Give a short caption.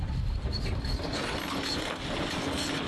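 Diesel engines of a Sany compact excavator and a lifted pickup truck running as they work, a steady low hum that shifts in pitch and loudness a few times.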